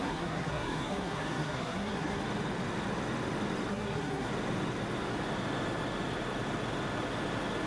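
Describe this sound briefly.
Steady cabin noise of a helicopter in cruise flight: the even drone and rush of engine and rotor heard from inside the cabin, with a faint constant high whine over it.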